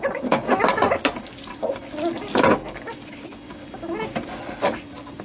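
Knocks and clacks of steel bar stock and tubing handled and set down on a wooden workbench, one sharper clack near the middle, with a few faint short squeaks in between.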